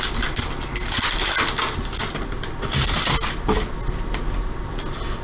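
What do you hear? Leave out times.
A hockey trading-card pack's plastic wrapper being torn open and handled.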